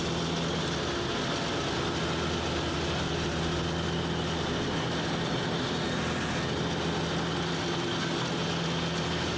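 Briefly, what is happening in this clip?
Toro Groundsmaster 7210 zero-turn mower running steadily, heard from the operator's seat: a constant low engine drone under an even rushing noise, with the engine note dipping slightly now and then.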